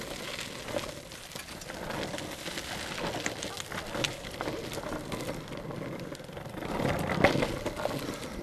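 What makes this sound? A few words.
longboard wheels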